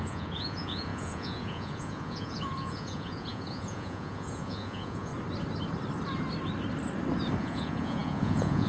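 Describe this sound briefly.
Male pied flycatcher singing: phrases of quick, high notes repeated with short pauses, over a steady low background rumble.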